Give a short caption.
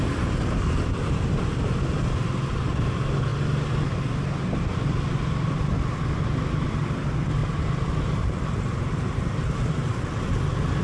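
Motorcycle engine running steadily while riding through city traffic, with a low road-and-traffic noise.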